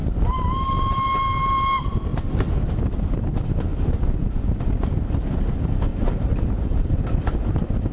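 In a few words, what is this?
steam train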